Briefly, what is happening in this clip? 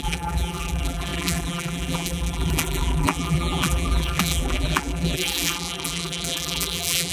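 Cleaver chopping a fish on a wooden chopping block.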